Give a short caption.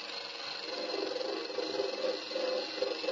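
Eastwood electric paint-stripping grinder running continuously, its abrasive wheel held against rusted sheet metal and grinding rust and paint off. It has a steady motor whine whose loudness swells and dips as the wheel bears on the metal.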